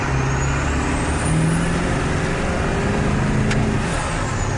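Ford 7.3 L Powerstroke turbo-diesel V8 accelerating under load, heard from inside the cab. The turbo whistle rises steadily in pitch, then falls away about four seconds in.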